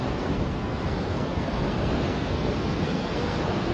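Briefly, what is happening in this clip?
Ocean surf breaking and washing up the beach, a steady rushing noise mixed with wind on the microphone.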